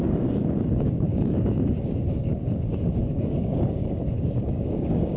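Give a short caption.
Wind buffeting the microphone of a camera riding on a bicycle during a fast road descent: a loud, steady, low rush with no break.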